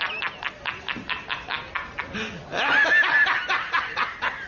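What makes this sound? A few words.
laughter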